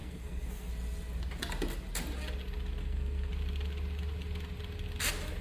refrath, lustheide, billigmarkt, leergutautomatenraum
noch nicht auf der google map sichtbar aber mittlerweile gebaut - uniformes gebäude einer billigmarktkette - hier klänge bei der leergutrückgabe im seperat dafür eingerichteten raum
soundmap nrw - social ambiences - sound in public spaces - in & outdoor nearfield recordings